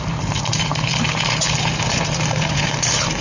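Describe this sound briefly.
Scattered sharp clicks and crackles from a tiny steel pan of onions and tomatoes cooking over a small fire.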